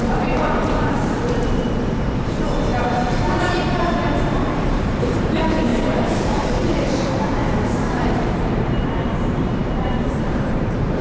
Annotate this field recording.
Bahnhof Hardbrücke, Zürich, Halle